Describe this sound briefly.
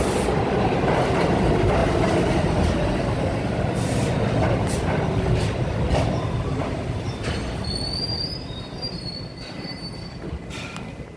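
R68 subway train pulling into an underground station. Its wheels rumble on the rails, loudest as the cars pass, with clicks over the rail joints. The sound fades as the train slows.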